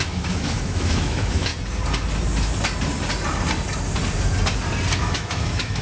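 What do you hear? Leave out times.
Diesel-hauled freight train of empty flatcars rolling slowly past, with wheels clicking and clanking over the rail joints and the locomotive's engine rumbling steadily.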